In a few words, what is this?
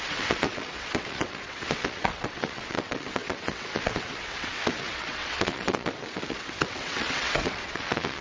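fireworks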